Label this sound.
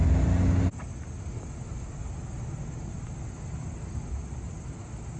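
traffic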